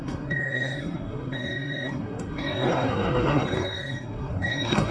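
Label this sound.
metro train doors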